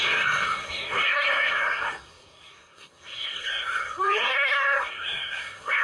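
A series of drawn-out cat-like meows, each rising and then falling in pitch, with short gaps between them.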